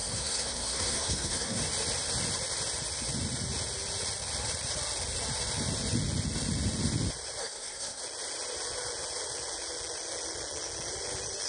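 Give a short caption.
FM radio static from a TEF6686 receiver: steady hiss of a weak or empty channel during a band scan.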